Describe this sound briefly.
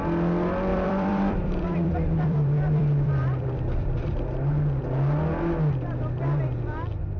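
Škoda 105 R rally car's engine, heard from inside the cabin, revving hard and dropping again and again as the car accelerates, shifts and brakes through a slalom course; the pitch climbs and falls many times.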